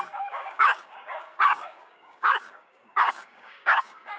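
Small Pomeranian–Pekingese mix dog barking repeatedly at an even pace, about one sharp bark every 0.8 seconds. This is her habitual nonstop barking.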